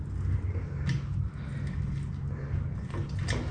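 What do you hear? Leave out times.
Hand tap in a T-bar tap wrench being turned to cut a thread in a steel bar held in a bench vise, with faint scrapes and clicks.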